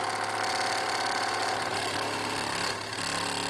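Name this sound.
model steam engine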